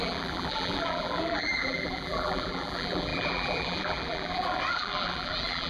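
Young children's voices chattering and calling out over one another in an indoor ice rink.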